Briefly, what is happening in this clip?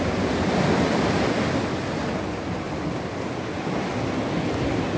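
Sea surf washing in over rocks and sand, a steady rush that swells and eases.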